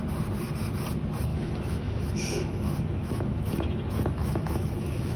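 Paintbrush bristles stroking paint onto a stretched canvas, a quiet brushing sound, with a few light ticks in the second half.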